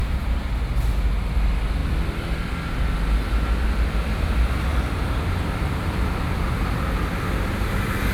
Zhongshan Bridge, Hualien City - The traffic sounds
Leading to the port, There are a lot of big trucks appear, Sony PCM D50 + Soundman OKM II
Hualian City, Hualien County, Taiwan, 5 November 2013, 14:27